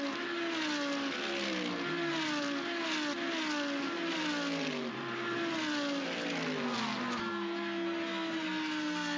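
GT race cars passing at speed, loud. Their engine notes keep sliding down in pitch and jumping back up again about once a second, then settle into one longer, slowly falling note near the end.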